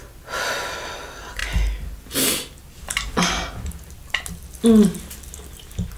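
Close mouth sounds of a person slurping and chewing saucy noodles: several wet slurps and lip smacks, with a short voiced sound falling in pitch, the loudest moment, about five seconds in.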